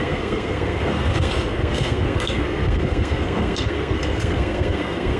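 Eating sounds: chewing, with scattered sharp mouth clicks and light clicks of fingers taking rice from a steel plate, over a steady low hum.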